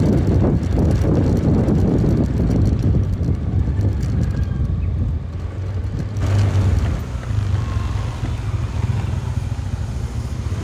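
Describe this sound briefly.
A motor vehicle running: a steady low engine hum that shifts a little in pitch now and then, under rough road and wind noise.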